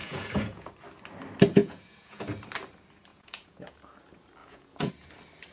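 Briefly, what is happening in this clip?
A plastic bag full of vials rustles while the sealer's metal clamp bar is handled and closed, with several sharp knocks.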